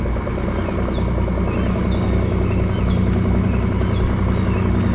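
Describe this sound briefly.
Outdoor ambience.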